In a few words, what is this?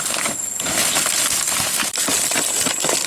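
palm leaves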